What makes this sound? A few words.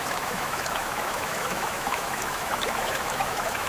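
river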